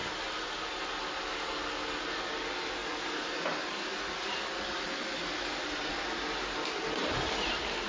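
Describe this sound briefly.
iRobot Roomba 565 robot vacuum running steadily on a wooden floor, its vacuum motor and brushes making an even noise. A few sharp knocks break in.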